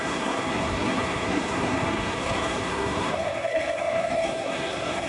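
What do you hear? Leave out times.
A live band plays a loud, dense drone of distorted guitar and keyboards.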